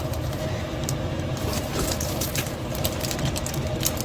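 Fingers and fingernails picking at the clear plastic sleeve of a rolled diamond-painting canvas: faint crinkling with light scattered clicks, a few bunched about two seconds in and near the end.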